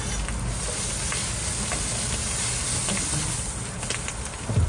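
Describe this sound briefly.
Food sizzling on a street-stall toast griddle, with frequent sharp clicks and scrapes of metal utensils against the hot plate.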